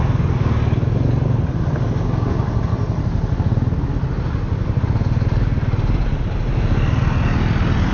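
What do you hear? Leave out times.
Motorcycle engine running while riding, with wind rushing over the microphone.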